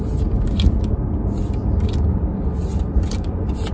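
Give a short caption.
Steady low rumble of a car's interior, with light flicks and rustles of Pokémon trading cards being thumbed through by hand.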